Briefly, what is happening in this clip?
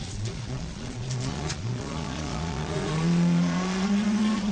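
Rally car engine at hard throttle, heard from inside the cockpit on a gravel stage. The revs climb and drop again and again through gear changes, dipping as it lifts for corners. Scattered clicks and rattles from gravel hitting the car run through it.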